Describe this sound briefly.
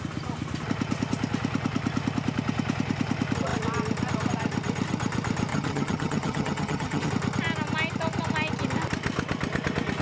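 Single-cylinder diesel engine of a two-wheel walking tractor running with a rapid, even chug.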